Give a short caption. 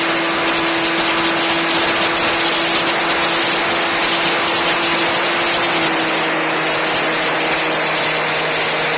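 Electric motor and propeller of a Multiplex Easystar RC plane running steadily in flight, heard close up from on board with rushing air noise.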